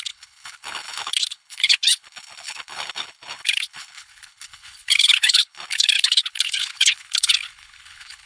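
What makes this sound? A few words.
welding torch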